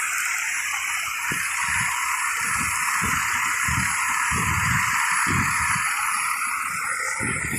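Water from a fire hose stream spraying with a steady rushing hiss, with irregular low rumbles underneath.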